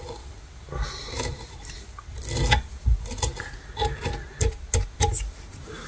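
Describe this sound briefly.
Velcro dubbing brush raked in quick scratchy strokes through the fly's silver ice dubbing, in several short flurries with pauses between.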